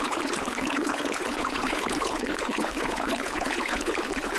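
A small stream babbling steadily, water running over stones in a dense, even patter.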